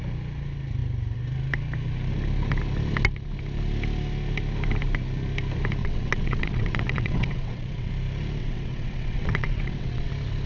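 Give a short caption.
2019 Polaris Sportsman 450 ATV's single-cylinder engine running under load while climbing a rocky dirt trail, with frequent clicks and clatter from stones and the machine over the rough ground.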